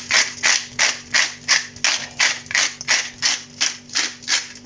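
Pepper mill grinding pepper into a pan: a run of short crunching strokes, about three a second, that stops about four and a half seconds in.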